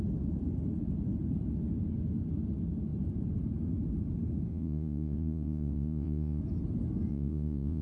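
Boeing 737 airliner on its takeoff roll, heard from inside the cabin: a loud, steady low rumble of jet engines at takeoff thrust and wheels on the runway.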